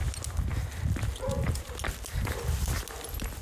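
Footsteps of a person walking while holding a phone, low thuds about twice a second mixed with sharp clicks and rubbing of the microphone against hand and clothing.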